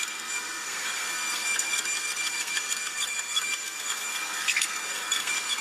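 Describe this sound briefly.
Hydraulic forging press running steadily while its flat dies squeeze a glowing pattern-welded steel billet, with a steady machine whine.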